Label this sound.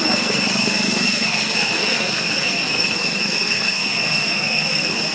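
insect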